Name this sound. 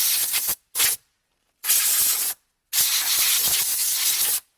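air blow gun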